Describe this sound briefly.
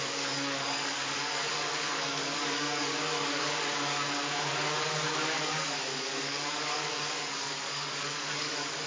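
Tricopter's three electric motors and propellers running steadily in a hover, a buzzing whir whose pitches waver slightly as the motor speeds are adjusted.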